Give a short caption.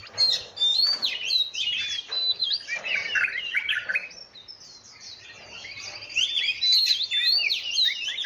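Several songbirds singing and chirping together in dense, overlapping quick whistled phrases and trills, with a few brief lulls.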